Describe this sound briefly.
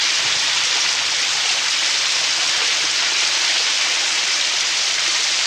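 A shower left running.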